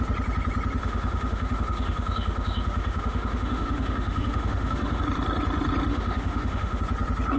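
Vehicle engine idling steadily with a rapid, even beat, while birds chirp faintly in the background.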